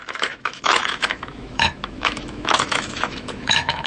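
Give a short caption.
Ice cubes dropped one after another into a fluted glass tumbler, clinking sharply against the glass and each other.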